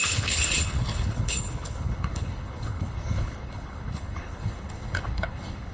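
Putted disc golf disc crashing into the chains of a metal disc golf basket: a loud chain rattle right at the start that jangles on and fades over about a second and a half, followed by a few faint clicks.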